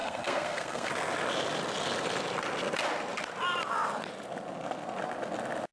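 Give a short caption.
Skateboard wheels rolling on asphalt with several sharp clacks of the board as the skater bails and the board shoots away.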